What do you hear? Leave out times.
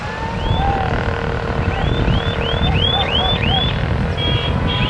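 Engines of a pack of motorcycles droning steadily.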